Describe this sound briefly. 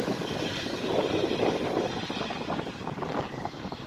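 Multiple-unit passenger train running past below and pulling away along the line, its rumble loudest early on and fading as it recedes.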